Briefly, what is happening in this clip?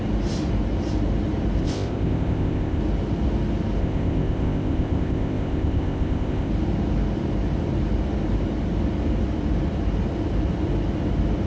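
Interior sound of a Scania N280UD compressed-biogas double-decker bus on the move: a steady low rumble from the engine and drivetrain.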